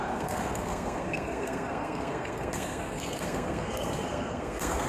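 Badminton rally: several sharp racket hits on a shuttlecock a second or two apart, the loudest near the end, over the steady background noise of a sports hall.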